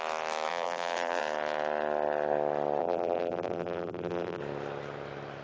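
North American Harvard IV's Pratt & Whitney R-1340 Wasp radial engine and propeller running at high power on a low pass, a loud pitched drone that sinks slightly in pitch and fades as the aircraft moves away over the last couple of seconds.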